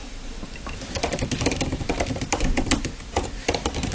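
Typing on a computer keyboard: an irregular run of key clicks as a terminal command is typed.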